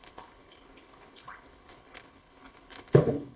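Olive oil poured from a bottle into a hot nonstick frying pan, with a few faint drips and ticks. One loud, short knock comes about three seconds in.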